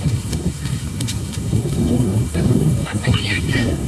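Wind buffeting the microphone: a gusting low rumble, with scattered light clicks and a brief high-pitched call about three seconds in.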